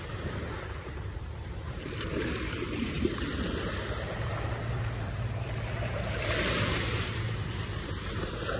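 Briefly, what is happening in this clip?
Small waves washing onto a sandy shore.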